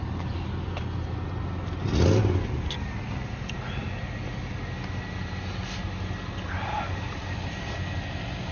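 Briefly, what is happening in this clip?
Chevy Caprice engine running steadily.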